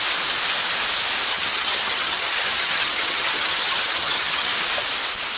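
Rain falling steadily, an even, quiet hiss of rain that fades out near the end.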